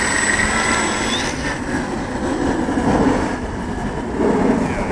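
Electric motor and propeller of an FMS Super EZ radio-controlled plane whining at a steady pitch, fading away about one and a half seconds in. Wind buffeting the microphone with an uneven low rumble follows.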